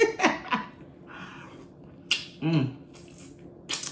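A woman eating a sauce-dipped boiled shrimp: a short laugh, a wet sucking sound, a short falling hummed "mm", and two sharp mouth smacks, one about two seconds in and one near the end.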